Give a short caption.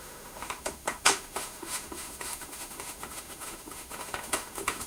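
Hand screwdriver driving a screw into the plastic housing of a Dyson DC07 vacuum cleaner.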